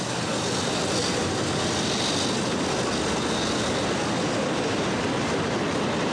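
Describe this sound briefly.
Loaded double-stack intermodal well cars rolling past close by: a steady, loud rumble and clatter of steel wheels on the rails.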